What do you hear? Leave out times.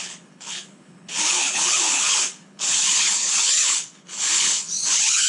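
Electric motor and geared drivetrain of an RC rock crawler whining in repeated short bursts as the throttle is blipped on and off.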